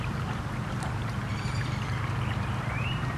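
Small rocky stream running, a steady, soft wash of flowing water.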